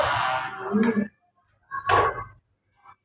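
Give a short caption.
A person's breathy voice.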